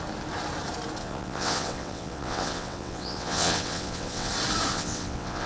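A chain of wooden matches catching one after another, the match heads flaring with soft hisses, three of them standing out over steady background noise.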